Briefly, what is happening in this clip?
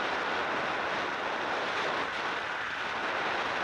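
Rushing wind on an action camera's microphone and snow scraping under a rider going down a groomed ski slope, a loud steady noise that swells in surges with speed and turns.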